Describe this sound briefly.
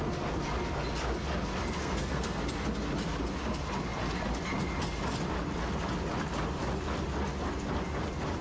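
Metso 130 jaw crusher running under load, crushing blasted limestone: a steady low rumble with rock clattering and cracking in the jaws.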